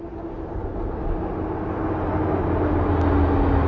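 A vehicle's engine and road noise fading in from silence and growing louder, with a steady low drone whose pitch sags slightly.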